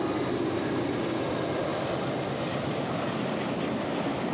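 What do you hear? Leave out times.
Air horn of a GE ES44DC locomotive leading a CSX auto rack train, blowing the long-long-short-long grade-crossing signal.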